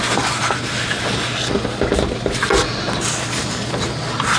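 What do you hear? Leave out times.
Paper sticker sheets being handled and laid down on a marble tabletop: soft paper rustles and a handful of light taps and slides.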